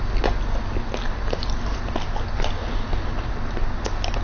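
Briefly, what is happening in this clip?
Close-miked chewing of a bite of filled dessert, heard as many irregular sharp clicks.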